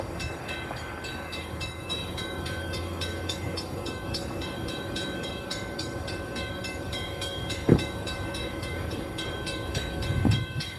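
Railroad grade-crossing warning bell ringing in a steady rapid rhythm, about three strikes a second: the crossing is activated for an approaching train. A single sharp knock about seven and a half seconds in.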